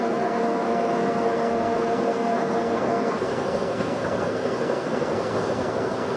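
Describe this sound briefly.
Milling machine spindle running steadily with a cutter machining down the cast iron valve guide bosses of a cylinder head. The steady hum carries several tones.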